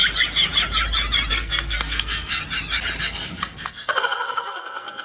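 A man laughing: a quick, high-pitched run of laughs that trails off after about three seconds. About four seconds in, a short held tone of several pitches starts and fades away.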